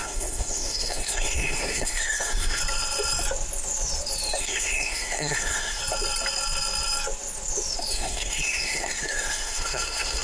Appliances - Fridge - Portable
Portable fridge hum, turn off, hiss.
appliance, kitchen, cooler, hiss, fridge, refrigerator, hum